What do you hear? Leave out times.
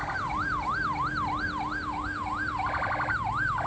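Ambulance siren on a police ambulance van wailing in a fast yelp.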